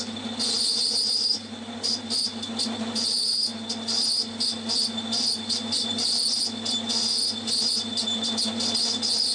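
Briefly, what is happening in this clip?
Atlas 10 metal lathe turning a metal bar, giving a steady high-pitched whine with a rapid chattering flutter.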